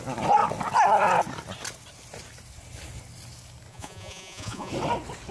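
Small dogs at play, vocalizing loudly about half a second in and more faintly again near the end.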